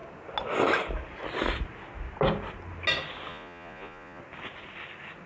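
A person eating noodles, with slurps and a few short eating noises. There are sharp clicks of a metal fork against a ceramic plate and the crackle of a paper tissue being handled.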